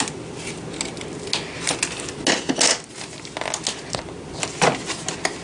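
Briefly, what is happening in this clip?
Flat cardboard shipping sleeve being slit and pried open by hand: irregular sharp clicks, scrapes and short tearing noises of stiff card, over a faint steady hum.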